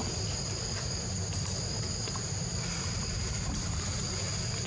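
Steady, high-pitched drone of insects in the forest, over a low wind rumble on the microphone, with a few faint ticks.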